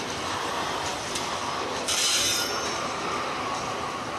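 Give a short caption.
Container wagons of a freight train rolling past, with a steady noise of steel wheels on the rails.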